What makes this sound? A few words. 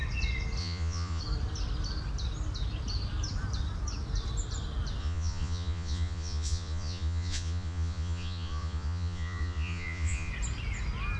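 bird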